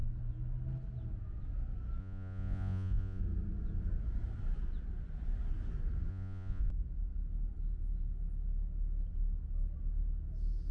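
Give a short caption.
City street traffic: a steady low rumble of vehicles.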